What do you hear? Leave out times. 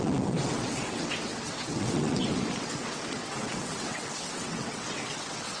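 Distant thunder rumbling over steady rain.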